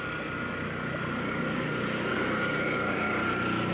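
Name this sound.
engine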